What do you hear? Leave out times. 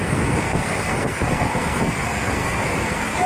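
A passenger train runs with a steady rumble and wheel clatter, heard from an open coach doorway. An electric locomotive's horn sounds several times on one pitch.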